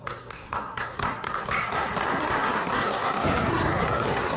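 Small group applauding in a meeting hall: a few scattered claps that build within about a second and a half into full applause, thinning out near the end.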